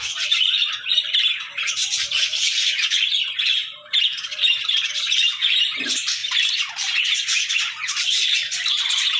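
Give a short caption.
A flock of budgerigars chattering without pause: a dense, high-pitched mix of warbling, chirps and squawks from many birds at once.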